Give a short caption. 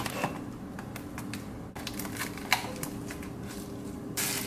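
Plastic crinkling and rustling from a zipper freezer bag and the chicken's plastic wrap and tray as raw drumsticks are handled and bagged.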